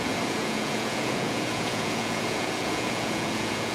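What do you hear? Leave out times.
Jute spinning frames running on a mill floor: a loud, steady, dense mechanical din of many spindles and flyers turning.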